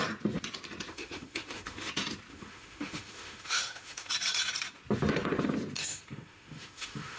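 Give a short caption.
Steel parts clinking and knocking as a bicycle sprocket cluster is handled on a steel plate.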